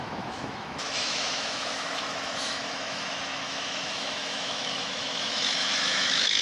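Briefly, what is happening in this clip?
Heavy diesel trucks running.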